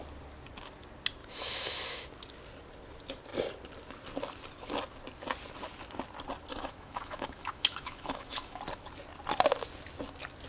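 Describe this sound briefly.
A person eating tam sua, a pounded spicy salad with rice noodles and raw vegetables, by hand: close chewing with irregular crunches and small wet clicks of the mouth, a few crunches sharper than the rest.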